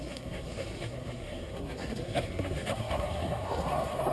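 Young coonhounds panting faintly in the heat as they sniff out a scent trail, with a few light clicks.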